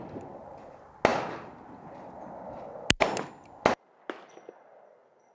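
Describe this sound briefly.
Colt Competition 1911 pistol in 9mm firing a string of single shots of 124-grain full metal jacket ammunition.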